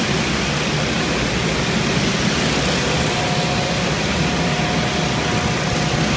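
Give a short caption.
Several go-kart engines running together as the karts lap the track, a loud steady din with faint engine tones coming and going, inside a large hall.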